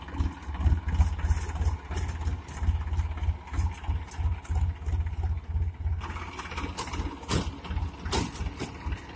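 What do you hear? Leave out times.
Massey Ferguson 7250 DI tractor's three-cylinder diesel engine running as it pulls a Redlands round baler through straw, with clicks and rattles from the baler's mechanism.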